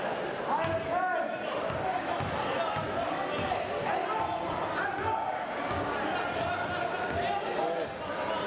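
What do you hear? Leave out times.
A basketball bouncing on a gym's hardwood floor amid the crowd's chatter and shouts, echoing in the large hall.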